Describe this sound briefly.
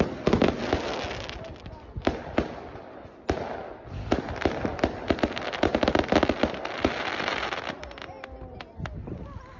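Aerial fireworks going off: many sharp bangs in quick succession.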